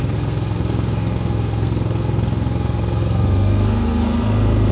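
Small motorboat's engine running steadily. About three and a half seconds in, its note shifts and it grows a little louder.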